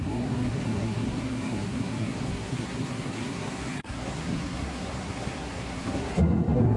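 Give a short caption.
Heavy rain pouring, a steady rushing noise with a strong low rumble.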